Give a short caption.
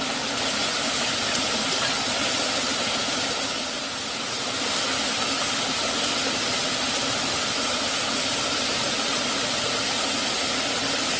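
Steady rush of a shallow forest stream running over rocks, with water sloshing through a woven bamboo basket as it is dipped and rinsed in the stream.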